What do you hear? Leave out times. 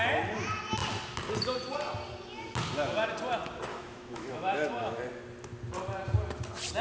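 Basketballs bouncing on a hardwood gym floor, irregular thuds throughout from dribbles and loose balls, with people talking in the background.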